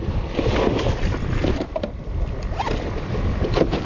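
Wind noise on the microphone over choppy water slapping a small plastic boat's hull, with a few scattered knocks from gear being handled on the deck.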